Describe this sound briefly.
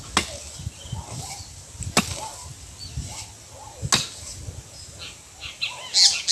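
Pickaxe blows into a bank of clay soil.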